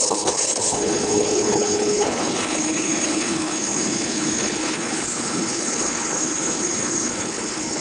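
TallyGenicom T6215 line matrix printer printing a character test page, a fast dense mechanical rattle of the print hammers. About a second and a half in the rattle stops, and a steady whirring, whining mechanical sound from the printer carries on.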